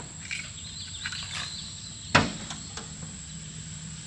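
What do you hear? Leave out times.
Steady high-pitched trill of insects, typical of crickets, with two sharp knocks.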